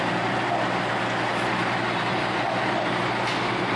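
Fire engines idling, a steady engine rumble with a constant low hum, and faint voices.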